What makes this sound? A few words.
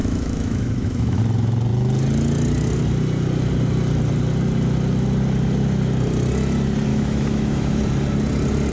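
ATV engine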